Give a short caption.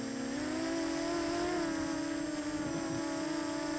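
FPV quadcopter's brushless motors and propellers whining steadily in flight.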